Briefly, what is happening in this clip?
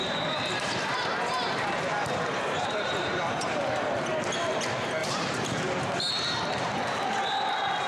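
Busy indoor volleyball hall: a continuous babble of many voices, with sneakers squeaking on the sports-court floor now and then and sharp slaps of volleyballs being struck and bouncing.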